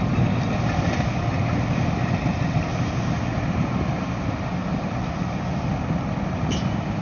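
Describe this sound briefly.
Outboard motor of a Sealegs amphibious RIB running steadily at low speed on the water, with some wind on the microphone.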